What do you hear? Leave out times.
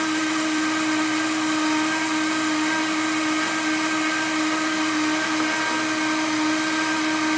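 Vitamix blender motor running at high speed, blending a thick cashew-and-bean cream.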